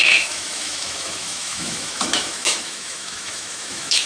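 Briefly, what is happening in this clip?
Chopped vegetables frying with a low, steady sizzle in a metal frying pan, broken by a scattering of sharp taps and clicks as eggs are cracked and dropped into the pan.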